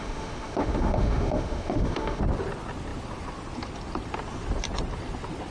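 A quick run of knocks and clatters, with a few low thumps, about a second in, then scattered lighter clicks over a low rumble: things being handled aboard a small fishing boat.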